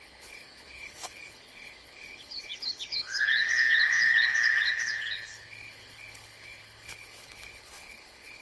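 Countryside wildlife: an insect or frog calling in a steady pulse about three times a second, with short bird chirps. A louder call of about two seconds comes in about three seconds in.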